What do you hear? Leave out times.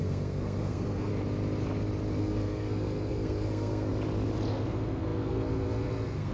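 Jasscol 200cc trike engine running under way, over a steady rush of wind and road noise.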